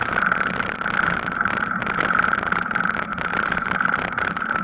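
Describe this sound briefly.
Steady rushing noise of an e-bike on the move, with a constant high hum and a fainter low hum running under it.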